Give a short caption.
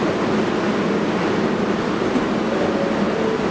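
Steady noise of an NYC subway train in an underground station, an R62A car on the 4 standing at the platform, with no distinct knocks or squeals standing out.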